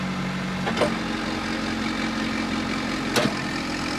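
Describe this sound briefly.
John Deere backhoe loader's diesel engine idling steadily, its pitch stepping up and down a few times.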